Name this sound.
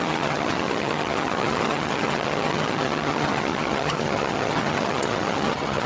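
river rapids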